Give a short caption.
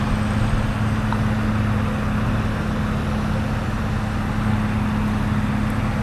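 Shallow stream water rushing steadily over a gravel bed, with a low steady hum underneath.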